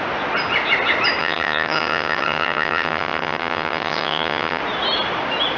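A woodland songbird sings a fast phrase of repeated short notes lasting about two and a half seconds, followed a second later by a few scattered high chirps, over a faint, steady hiss.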